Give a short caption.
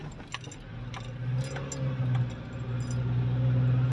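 Car engine and road noise heard from inside the cabin while driving.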